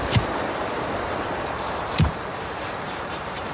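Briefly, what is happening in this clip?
A hatchet driving a wooden stake into forest soil.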